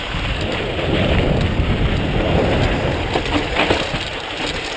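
Mountain bike rolling down a rocky dirt trail: a steady rush of knobby tyres on sand and gravel, with a few light knocks from the bike over rocks in the second half.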